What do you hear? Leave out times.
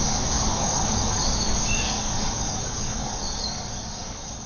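Outdoor ambience of insects shrilling steadily and high-pitched, with a low rumble underneath and a few faint short chirps.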